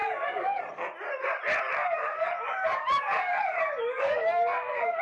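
Several huskies howling and yipping together, their long wavering calls overlapping, with short sharp yips between them.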